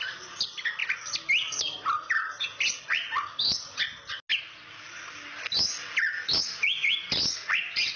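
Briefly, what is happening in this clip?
Bali myna (Bali starling) singing vigorously: a rapid, unbroken stream of quick whistles and chirps, sliding up and down, mixed with sharp clicks.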